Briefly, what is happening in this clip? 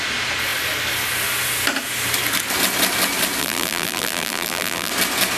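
Shop outsole stitching machine: a long steady hiss with a low hum.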